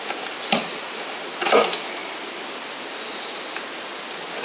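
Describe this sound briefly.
Pliers and wire strippers working electrical wires at a junction box: irregular sharp clicks and snaps.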